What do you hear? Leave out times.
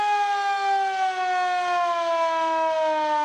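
Civil defense siren sounding one long wail. Its pitch climbs slightly.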